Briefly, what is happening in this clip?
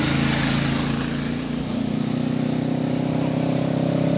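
Motorcycles riding through a hairpin bend one after another and accelerating away, their engine notes climbing in pitch through the gears.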